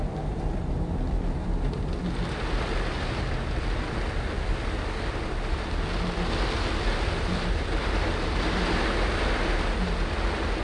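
Heavy rain on a moving car and tyres hissing on the wet road, heard from inside the car over a steady low road rumble. The hiss swells about one and a half seconds in and is loudest near the end.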